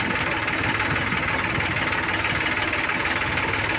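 Diesel engine of a heavily loaded Swaraj tractor working hard in low gear as it tries to pull out of loose, dug-up soil, with a JCB backhoe's diesel running alongside. The engines make a steady, rapid clatter throughout.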